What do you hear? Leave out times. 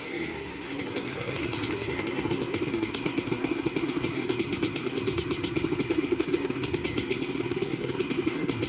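Kawasaki KMX 125's two-stroke single-cylinder engine started from cold on a freshly fitted OKO 28 mm flatslide carburetor.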